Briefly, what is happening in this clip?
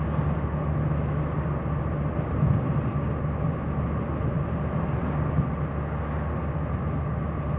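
Interior noise of a 1985 Cadillac Cimarron cruising at steady speed: a steady engine hum with tyre and wind noise.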